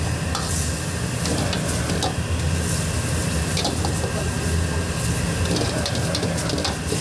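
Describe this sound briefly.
Food frying and sizzling on a hot cooking surface.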